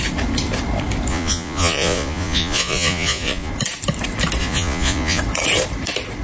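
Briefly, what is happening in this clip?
Eating sounds: a metal spoon and chopsticks clicking and scraping against a dish of braised fish in sauce, with mouth sounds of eating in between. A steady low hum runs underneath.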